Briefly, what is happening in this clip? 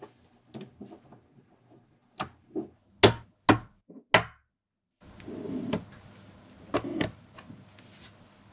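Small magnetic balls clicking and snapping together as they are handled, in quick irregular clicks.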